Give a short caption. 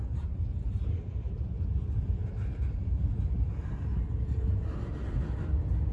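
Freight train of lumber-loaded flatcars rolling past, a steady low rumble of steel wheels on the rails.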